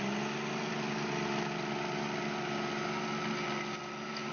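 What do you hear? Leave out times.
Carlton 7015 stump grinder running hard while its cutter wheel grinds into a large fir stump and throws wood chips. The engine note sags in pitch and recovers a few times as the wheel bites into the wood.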